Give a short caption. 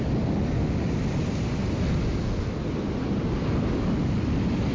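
Wind buffeting the microphone.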